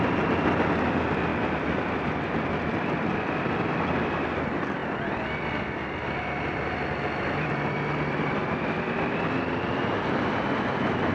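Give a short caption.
Motorcycle engine running under way, with heavy wind rush on the onboard microphone.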